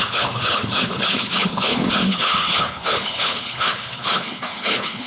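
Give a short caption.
ESU LokSound V4.0 sound decoder in an Oxford Rail 00 gauge Adams Radial 4-4-2T tank engine model, playing a steady, rapid beat of steam exhaust chuffs through its small speaker, with the hum of the model's motor and wheels underneath.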